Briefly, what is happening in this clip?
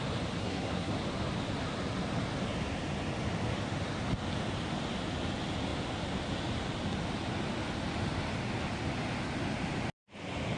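Waterfall in flash flood, a torrent of muddy water rushing steadily over rocks.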